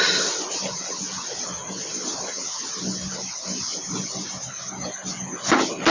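Whiteboard being wiped clean with an eraser: a steady rubbing hiss. Near the end come two sharp knocks close together.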